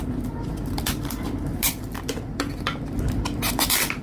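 Scissors snipping through a stiff clear plastic blister pack, a string of sharp snips and plastic crackles, the loudest cluster about three and a half seconds in.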